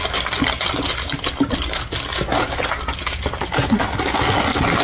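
Snack packaging handled and rustled, a fast run of small crinkling clicks.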